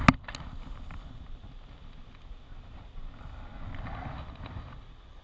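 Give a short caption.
Jacket sleeves rustling and handling noise close to the microphone as hands reach down and lift something from the water.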